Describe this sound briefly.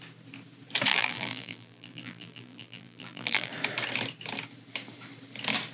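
Computer keyboard and mouse clicks: scattered keystrokes.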